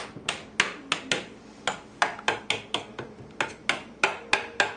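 A fork pricking whole wheat pizza dough on a pizza pan, its tines striking the pan through the dough in sharp, ringing clicks about three times a second. The crust is being docked so it won't bubble when par-baked.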